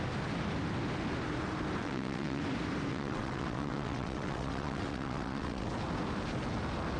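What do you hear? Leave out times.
Wind roaring on the microphone at highway speed, with the 2020 Yamaha R6's inline-four engine and Akrapovic full exhaust running at a steady cruise underneath.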